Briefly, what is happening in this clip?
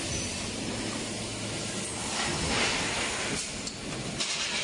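Injection moulding machine running a mould test of an eight-cavity PLA cup mould: a steady machine hiss and hum.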